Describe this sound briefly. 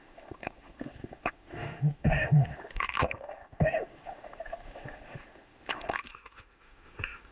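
Water sloshing and gurgling around a GoPro camera held in the water while snorkeling. Irregular clicks and knocks run through it, with a few louder surges of splashing.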